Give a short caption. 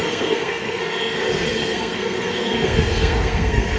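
Stainless-steel passenger carriages of the Great Southern train running past close by, wheels rumbling and clattering over the rail joints with a steady wheel squeal over the top.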